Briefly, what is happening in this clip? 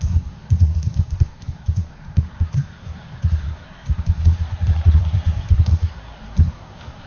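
Typing on a computer keyboard in quick runs with short pauses, the keystrokes coming through as dull low thuds.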